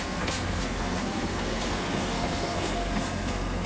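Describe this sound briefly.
Class 175 diesel multiple unit running through the station, its Cummins underfloor diesel engines working and its wheels clicking over the rail joints and points.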